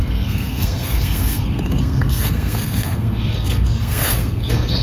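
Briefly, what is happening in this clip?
A folding knife cutting into a watermelon's rind in a few short strokes, over a low wind rumble on the microphone.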